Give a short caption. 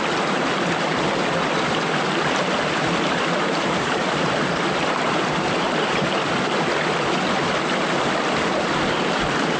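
Shallow rocky river flowing over and between boulders: a steady, even rush of water.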